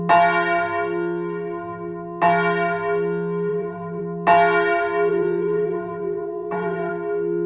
Longny-au-Perche au Perche (Orne)
Église St-Martin
volée cloche 1 (haut)